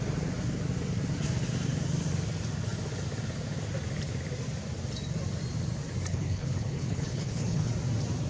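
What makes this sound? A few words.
background noise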